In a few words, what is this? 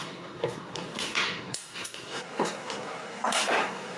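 wheelchair parts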